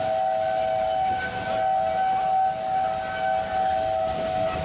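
Steel wheels of a steam train's passenger cars squealing against the rails on a curve: a steady high-pitched squeal of two close tones, one fading in and out while the other holds, over the rumble of the cars.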